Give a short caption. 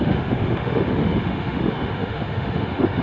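Balkar B 546 combine harvester running under load as it cuts and threshes a standing grain crop: a steady engine and machinery drone.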